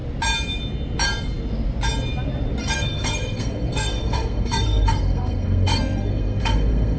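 Metal percussion accompanying a Ba Jia Jiang temple troupe: sharp metallic strikes, each ringing briefly with several overtones, coming irregularly about two a second over a low rumble of crowd and street noise.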